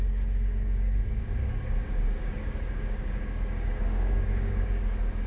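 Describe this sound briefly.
Chevrolet S-10 pickup engine idling, heard from inside the cab as a steady low rumble. It is running with a miss, which the owner puts down to a probable blown head gasket.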